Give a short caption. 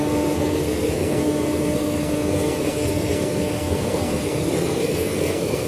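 Express passenger train of blue Indian Railways coaches passing close at full speed, the wheels on the rails making a steady loud rush with clickety-clack.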